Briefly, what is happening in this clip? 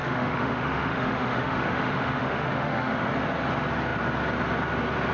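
Komatsu bulldozer's diesel engine running steadily while the machine works, heard from the operator's seat.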